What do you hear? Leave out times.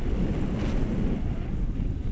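Wind noise from the airflow of a paraglider in flight, buffeting the camera's microphone: a loud, steady, low rush that swells slightly now and then.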